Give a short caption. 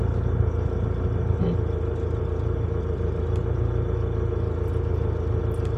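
Heavy diesel log-loading equipment running steadily: a low, even rumble with a constant hum, heard from inside a truck cab.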